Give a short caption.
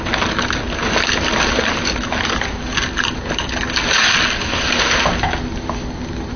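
Dry pasta mix tipped from a crinkling foil pouch into a stainless steel pot of boiling water. Many small clicks and rattles of the pasta.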